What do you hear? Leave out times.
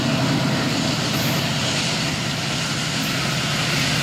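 Norfolk Southern EMD SD70ACe and GE Dash-9 diesel locomotives pulling a freight train past.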